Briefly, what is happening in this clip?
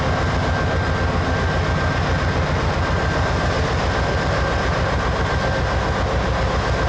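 Norfolk Southern diesel locomotives, six on the head end of a loaded coal train, working under load as they draw steadily closer with a deep, constant engine rumble.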